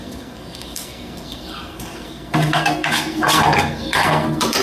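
Aluminium pots and a metal mug knocking and clattering in a kitchen sink as they are handled. The clatter starts about halfway through, after a quieter stretch with a few faint clicks.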